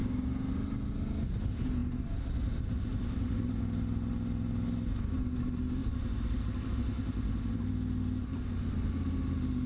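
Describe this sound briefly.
A 2011 Yamaha R1's crossplane inline-four running through a K-Factory titanium exhaust while ridden at low road speed.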